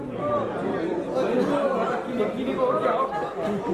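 Many people talking at once in a large, echoing hall: overlapping chatter with no single voice standing out.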